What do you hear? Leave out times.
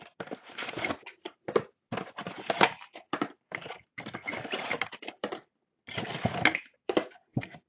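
Plastic wrapping and sealed trading-card packs crinkling and tearing as a card box is unwrapped and its packs handled.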